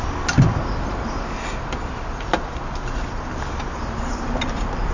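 Handling knocks as a new diesel fuel filter canister is lifted aside and set down. One sharp knock comes about half a second in, and a fainter click about two and a half seconds in, over a low, steady background rumble.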